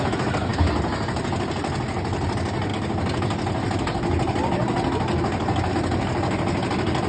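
Big Thunder Mountain Railroad mine-train roller coaster running along its track: a steady rumble with rushing wind noise.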